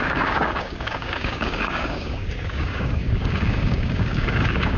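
Full-suspension mountain bike (YT Capra) descending a dirt singletrack at speed: steady tyre noise over the ground with many small clicks and rattles from the bike, under wind buffeting a helmet or bar-mounted action camera's microphone.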